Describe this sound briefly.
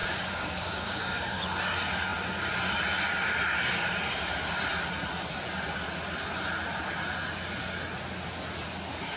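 Airbus A320's jet engines running at low taxi power: a steady whine over a broad rush, growing slowly fainter.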